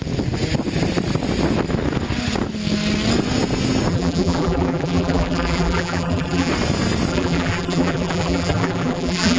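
Multirotor drone's electric motors and propellers spinning up about half a second in, then running steadily as it lifts off and hovers.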